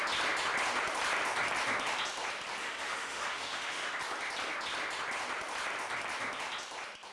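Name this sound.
applause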